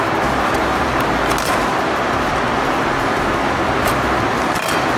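Hand pop-rivet gun being squeezed on a blind rivet in an aluminium angle, pulling the rivet's stem: a few short, sharp metallic clicks, the loudest cluster near the end, over a steady background rush.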